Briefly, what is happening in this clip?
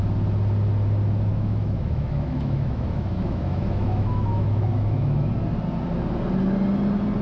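CAT 950GC wheel loader's diesel engine running under load while pushing snow, its note rising and falling.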